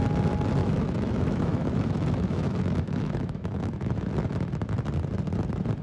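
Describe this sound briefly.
Kerala temple-festival vedikettu fireworks going off as a dense, unbroken barrage, hundreds of cracks and booms running together into one continuous rolling din.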